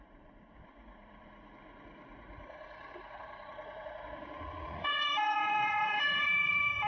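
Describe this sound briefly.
Fire engine pulling out, its engine growing louder as it approaches.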